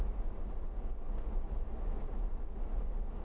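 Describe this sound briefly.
Inside a moving car's cabin: a steady engine and road rumble with the heater fan blowing.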